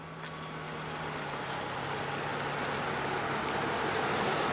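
A car running, its engine and road noise heard as a steady rushing sound that fades in, with a low steady hum in the first few seconds.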